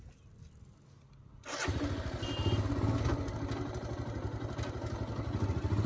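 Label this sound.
motorcycle engine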